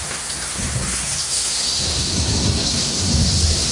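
Heavy rain pouring down in a severe thunderstorm, a steady hiss that grows stronger about halfway through. A deep rumble rises under it about a second in and fades near the end.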